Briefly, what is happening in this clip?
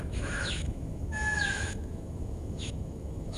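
Crows cawing.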